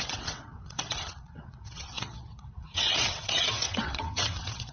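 Hand digging in loose dump soil full of broken glass and cinders: irregular crunching and scraping as a glass bottle is handled and worked free, with a louder burst of crunching about three seconds in.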